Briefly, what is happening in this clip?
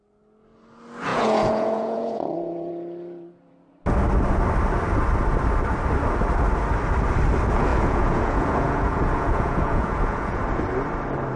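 Audi TT RS Roadster's turbocharged 2.5-litre five-cylinder engine.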